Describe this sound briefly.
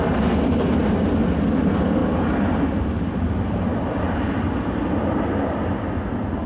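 Airbus A380-841's four Rolls-Royce Trent 970 jet engines on short final and in the flare.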